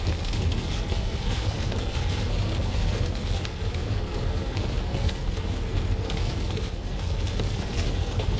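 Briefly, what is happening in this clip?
Steady noise inside a car on a flooded, rain-soaked road: a low engine and road hum under an even hiss of rain and water.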